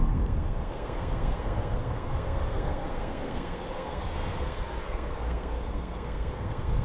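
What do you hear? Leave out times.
Wind buffeting the microphone, a heavy fluttering rumble, with a faint steady engine hum underneath.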